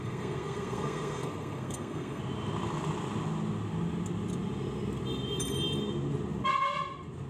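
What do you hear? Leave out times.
Steady rumble of road traffic.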